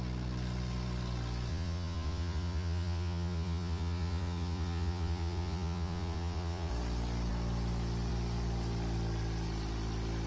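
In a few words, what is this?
tractor engine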